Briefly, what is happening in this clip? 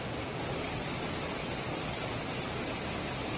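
Steady rushing of a waterfall and its creek.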